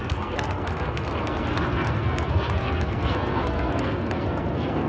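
Red Arrows' BAE Hawk T1 jets flying in formation, a steady jet roar that grows a little louder about two seconds in, with light crackling over it.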